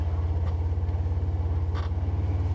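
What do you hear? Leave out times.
Polaris Ranger Northstar XP 1000 side-by-side's engine droning steadily inside its closed cab while driving a dirt trail.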